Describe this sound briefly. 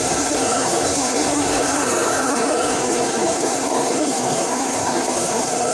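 CNC router running: a steady machine hum with a constant whining tone over a hiss.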